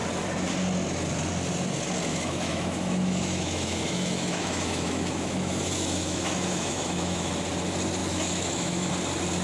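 Paper reel-to-sheet cutting machine running steadily: a loud, even mechanical hum as the paper web feeds through its rollers.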